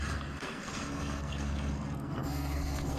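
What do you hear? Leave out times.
Footsteps on concrete and scattered clicks and knocks, over a steady low hum.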